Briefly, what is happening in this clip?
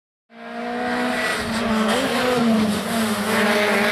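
Rally car engine revving up and down as the car is driven at speed, its pitch rising and falling with the throttle and gear changes.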